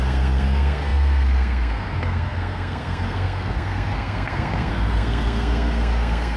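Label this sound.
road vehicle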